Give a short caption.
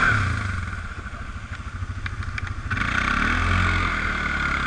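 Suzuki ATV's single-cylinder four-stroke engine heard close up from on board, revving up and easing off again and again as it rides along.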